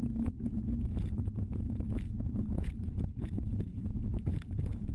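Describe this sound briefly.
Continuous loud low rumble of wind buffeting and trail vibration on a GoPro's microphone while riding a dirt singletrack, with scattered sharp clicks and rattles.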